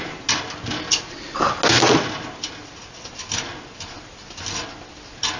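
A tap and T-handle tap wrench being handled and taken out of a freshly tapped hole in a metal computer case: scattered light metal clicks, with one louder clack about one and a half seconds in.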